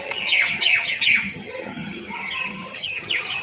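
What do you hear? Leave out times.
Bird calling outdoors.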